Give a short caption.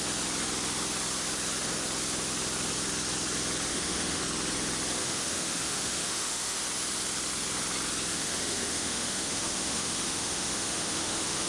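Pressure washer wand spraying water through a wide white (40-degree) tip onto a concrete sidewalk: a steady hiss of spray over the steady hum of the washer's motor.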